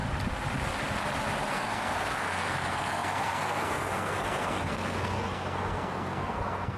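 A car driving past on the street: tyre and road noise swells over a few seconds and then fades, with a low engine hum underneath.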